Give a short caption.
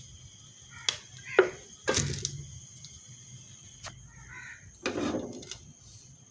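Sliced onions frying in hot oil in an aluminium pan.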